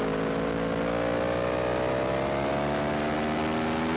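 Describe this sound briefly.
Sport motorcycle engine heard from on board at track speed, revs climbing and dropping again and again as the rider shifts gears.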